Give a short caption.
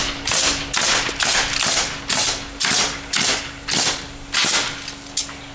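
A stapler firing staples one after another through wire stucco lath into the sheathing along the bottom of the wall.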